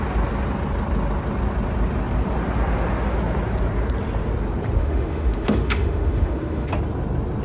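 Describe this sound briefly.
Doors and latches on an Isuzu D-MAX ute being worked.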